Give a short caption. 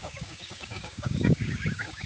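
A flock of young domestic grey geese calling over and over with short honks and peeps as they swim.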